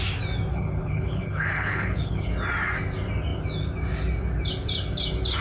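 Birds calling: a few hoarse, caw-like calls and many short, high chirps over a steady low hum.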